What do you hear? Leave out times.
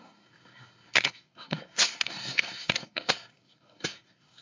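A tent being pitched on forest ground: rustling.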